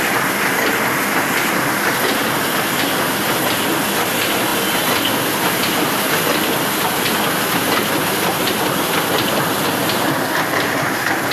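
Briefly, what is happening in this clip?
Heidelberg 28×40 sheet-fed offset printing press running at speed while printing: a loud, steady, rapid mechanical clatter.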